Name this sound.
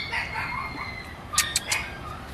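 animal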